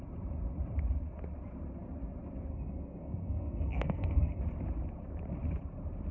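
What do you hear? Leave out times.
Steady low engine and road drone inside a moving car's cabin, with voices talking now and then.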